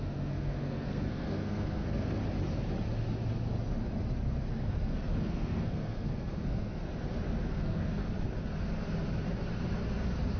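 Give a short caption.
City bus in motion, heard from inside the cabin: a steady low rumble of engine and road noise.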